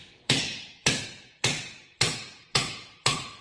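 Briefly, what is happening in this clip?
Hammer striking a bearing race driver to knock a carrier bearing race and its shims out of a Toyota 200 Series Land Cruiser front differential housing.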